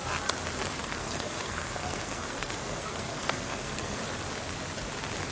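Steady rain falling on tree leaves, with a few sharper drops ticking now and then.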